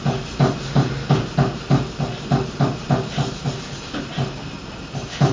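Kitchen knife sawing back and forth through a layered sponge cake, faint strokes about three a second; they stop about three and a half seconds in and start again near the end.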